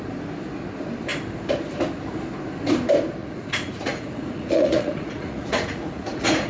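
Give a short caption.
Kitchen containers and utensils being handled: about fifteen irregular knocks and clicks, some with a short hollow ring, scattered over a steady low background hum.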